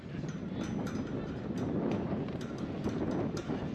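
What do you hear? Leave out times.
Wind buffeting an outdoor camera microphone: a steady low rumble, with scattered light clicks through it.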